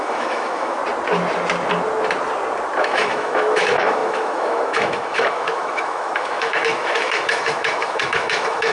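Hand work in a car's engine bay: sharp clicks and clinks of metal parts and tools being handled, a few scattered at first, then coming quickly one after another in the second half.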